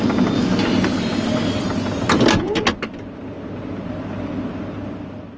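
Minivan's power sliding door motoring closed, then latching shut with a quick cluster of clunks about two and a half seconds in.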